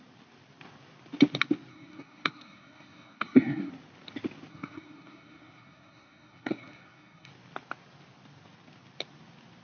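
Irregular knocks and clicks of a lectern microphone being handled and adjusted. A cluster of them comes about one and a half seconds in, the loudest knock about three and a half seconds in, and scattered single clicks follow over faint room hiss.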